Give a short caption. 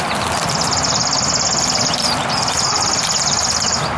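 Songbirds calling.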